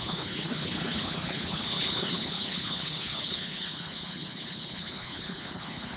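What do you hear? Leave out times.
Concrete pump and truck engine running steadily, a low hum under a rushing haze, while high-slump concrete is pumped onto the slab. A single sharp knock sounds late on.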